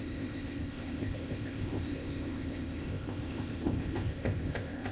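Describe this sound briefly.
Freight cars of a long mixed train (tank cars, covered hoppers, gondolas and autoracks) rolling slowly past close by: a steady rumble of steel wheels on rail with a constant low hum.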